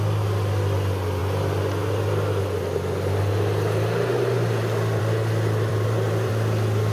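Lifted Suzuki Samurai's engine running steadily at low revs as it crawls over rock close by, a loud continuous drone that steps up slightly in pitch about halfway through.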